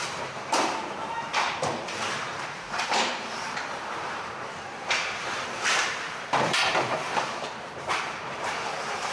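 Ice hockey play in a rink: skates scraping the ice under a run of sharp, irregular knocks and bangs from sticks, puck and boards, the loudest cluster about six and a half seconds in.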